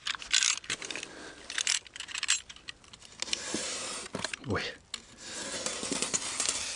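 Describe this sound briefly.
Penoplex extruded polystyrene foam insulation boards being handled, a run of irregular rubbing and scraping noises with sharp clicks and knocks.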